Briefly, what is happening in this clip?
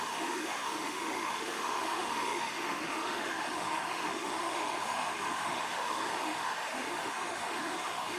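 Handheld gas torch burning with a steady hiss, its flame heating a steel knife blade to red heat so that silver solder will stick to it.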